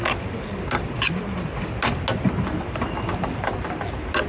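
A utensil clicking and scraping against a small coated camping pot while scrambled eggs are stirred: a handful of sharp, irregular clicks over a low steady background.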